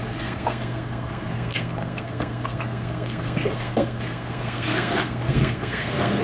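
Close-miked chewing of a mouthful of boiled corn on the cob, with a few sharp wet mouth clicks, clearest about two seconds and four seconds in, and busier chewing near the end, over a faint steady hum.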